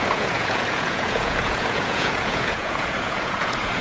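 Heavy rain falling, a steady even hiss of rain on wet ground and puddles.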